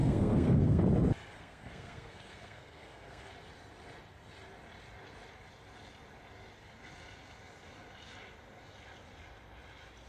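Loud wind buffeting the microphone that cuts off abruptly about one and a half seconds in, followed by a faint steady hiss with a few faint ticks.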